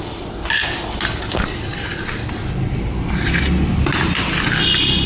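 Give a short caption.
Steel spoon stirring thick semolina batter in a plastic bowl, with a few sharp clicks and knocks of the spoon against the bowl.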